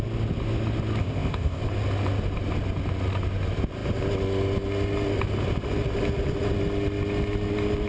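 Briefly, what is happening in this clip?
Motorcycle engine running under way, heard from on the bike over a heavy rush of wind on the microphone.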